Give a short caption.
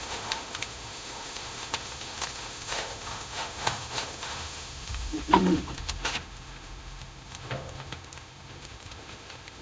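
Food sizzling on a Blackstone flat-top griddle.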